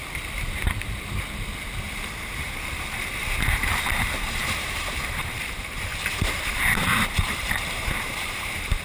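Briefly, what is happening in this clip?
F-22 trimaran sailing under spinnaker, a steady rush of water and wind on the microphone.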